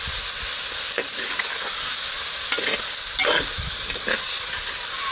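Steel ladle stirring fried chicken pieces through masala in a clay pot, scraping and knocking against the pot's sides over a steady sizzle of frying. The loudest scrapes come a little past the middle.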